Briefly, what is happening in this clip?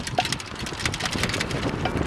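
Wind-chime-like sculpture of white cups hung on strings, clattering and clicking against each other as they swing in gusty wind, with a few brief ringing tones among the clicks. Wind rushes over the microphone throughout.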